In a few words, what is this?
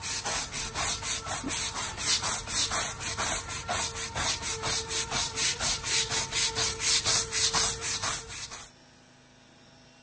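scrub brush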